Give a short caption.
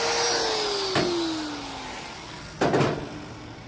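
Handheld electric power tool on the vehicle's floor-pan metal, running steadily.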